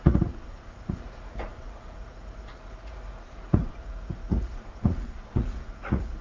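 A hand patting and rubbing seasoning into a rack of raw ribs on a metal sheet pan: irregular soft thumps and knocks, about a dozen of them.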